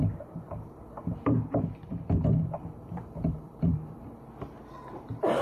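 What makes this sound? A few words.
drinking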